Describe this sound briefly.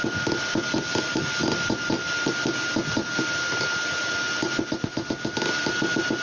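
Hand hammer forging a knife blade on a steel anvil.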